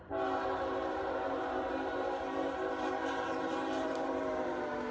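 Norfolk Southern diesel locomotive's air horn, several tones sounding together. It cuts out briefly at the start, then sounds again about a third of a second in as one long steady blast over the low rumble of the approaching train.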